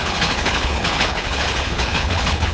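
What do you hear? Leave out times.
Big Thunder Mountain mine-train roller coaster heard from a seat on board, its cars rattling and rumbling along the track.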